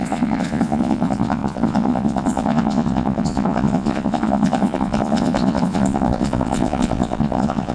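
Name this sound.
horse hooves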